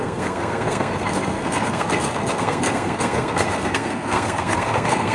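Metal shopping cart rolling across a concrete store floor, its wheels and wire frame rattling steadily.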